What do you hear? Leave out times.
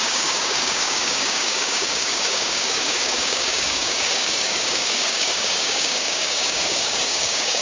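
River water flowing and rushing steadily.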